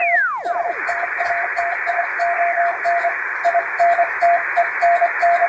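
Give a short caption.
Hand-sent Morse code: a steady tone keyed in dots and dashes on a straight key, spelling out English plain-language text, heard as if on a shortwave receiver.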